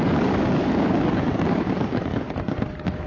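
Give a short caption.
Aerial fireworks bursting.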